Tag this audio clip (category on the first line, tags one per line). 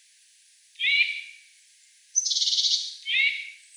Sound effects > Animals
birds
birdsong
nature
nuthatch